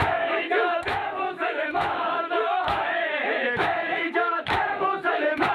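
A crowd of men chanting a lament together while beating their chests in matam, the open-handed blows on bare chests landing in unison about once a second.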